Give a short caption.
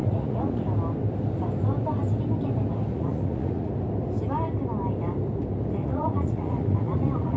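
Steady low rumble of a train running over a steel truss bridge, heard inside the carriage, with faint indistinct voices over it.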